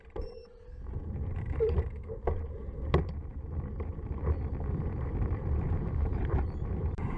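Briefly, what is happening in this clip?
Wind buffeting a bike-mounted camera's microphone, with tyre noise, as a bicycle rides along a road.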